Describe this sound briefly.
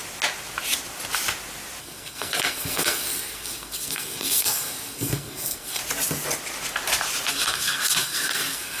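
A sheet of A4 paper being folded by hand on a tabletop: irregular rustling and sliding, with short sharp crackles as each fold is pressed flat with the fingers.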